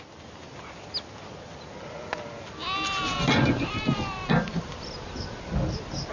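A cat meowing twice, two drawn-out calls about a second apart. A sharp knock comes at the end of the first call, the loudest sound, and another follows just after the second.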